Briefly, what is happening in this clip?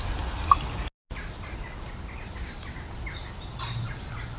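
Rosehip tea poured from a small aluminium camping pot into a glass jar: a faint trickle whose pitch slowly rises as the jar fills, ending in one sharp tap.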